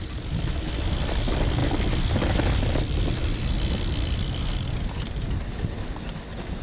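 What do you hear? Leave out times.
Wind buffeting a chest-mounted GoPro's microphone while a gravel bike rolls along a dirt and gravel track, mixed with tyre rumble.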